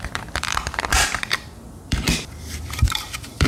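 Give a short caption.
Packaging and handling noise: a cardboard box being opened and a small plastic mini fan being lifted out and taken apart, with irregular scrapes and rustles broken by plastic clicks and knocks.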